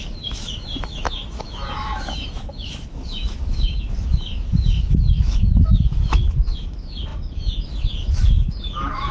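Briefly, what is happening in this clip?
Chickens calling.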